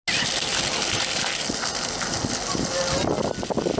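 Water jets of a splash-pad fountain spraying and splattering onto wet pavement, with children's voices and shouts coming in near the end.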